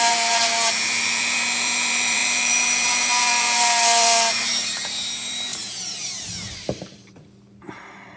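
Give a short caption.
Small handheld rotary tool running at high speed, its bit polishing the edges of a steel Glock trigger bar with a steady high whine.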